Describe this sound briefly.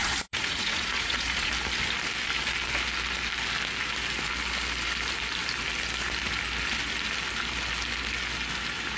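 Food frying in oil in a frying pan.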